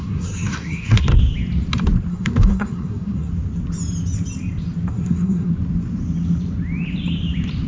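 Birds calling with rising, sweeping notes twice, a few seconds apart, over the steady low hum of a bass boat's bow-mounted trolling motor. Two dull thumps sound between a half and two and a half seconds in.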